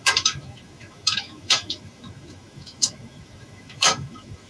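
Scattered sharp clicks and taps of metal parts being handled as a foot bracket and butterfly nut are fitted to an oil-filled electric radiator heater; five or six separate clicks, the loudest about three and a half seconds in.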